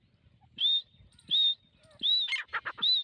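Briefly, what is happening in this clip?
Grey francolins calling.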